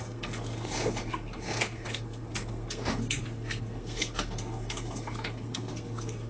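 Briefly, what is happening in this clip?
Mealtime eating sounds: irregular small clicks and taps of metal spoons and chopsticks against bowls and plates, with a few soft slurping and chewing noises over a steady low hum.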